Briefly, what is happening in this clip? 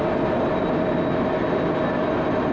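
Baby Axelson lathe running under power, turning an aluminum bar and taking a cut: a steady machine drone with a constant whine held at one pitch.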